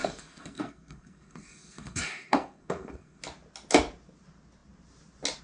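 Small toy blocks set down and moved about in a toy pan by hand: a series of light clicks and knocks, the loudest one just after three and a half seconds in.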